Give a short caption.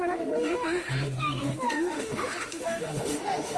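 Several voices talking and calling over one another, children's voices among them.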